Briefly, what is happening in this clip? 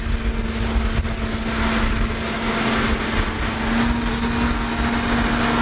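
International Harvester 6588 2+2 tractor's diesel engine running steadily under load, pulling a tillage implement through corn stubble, with low rumble from wind on the microphone.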